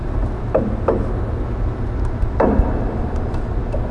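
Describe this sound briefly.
Occasional clicks and knocks of the saw blade and steel flange being pushed by hand onto the saw's arbor shaft, over a steady low hum.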